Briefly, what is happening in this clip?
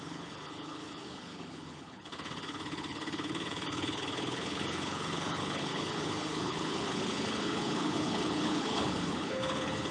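Auto-rickshaw's small engine running with a rapid pulsing chug, growing louder as it drives closer.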